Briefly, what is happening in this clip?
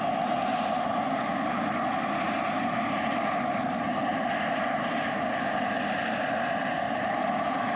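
The JetCat PHT3-XL model gas turbine of a large-scale RC Bell 430 helicopter runs at flight power as the helicopter hovers and flies: a loud, steady turbine whine mixed with rotor noise.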